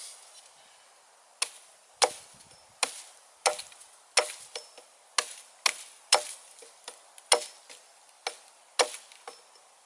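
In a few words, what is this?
hatchet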